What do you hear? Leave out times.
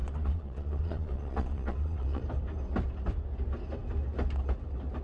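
Narrow-gauge railway carriage running along the track, heard from inside the carriage: a steady low rumble with frequent, irregular clicks and knocks from the wheels on the rails.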